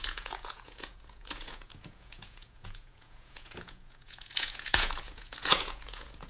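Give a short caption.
Foil wrappers of Panini Ascension basketball card packs being torn open and crinkled by hand, in a string of sharp crackling tears and rustles.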